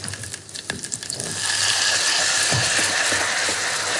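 Chicken stock poured into a small saucepan of potato balls frying in hot butter: a light crackle at first, then about a second and a half in a louder, steady sizzle and hiss as the stock hits the hot fat.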